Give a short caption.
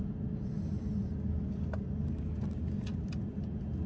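Cabin noise of a jet airliner taxiing after landing.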